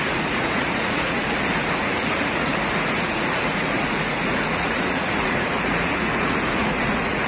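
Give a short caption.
Floodwater of a swollen, muddy river rushing and churning in a loud, steady, unbroken rush, with a steady high hiss over it.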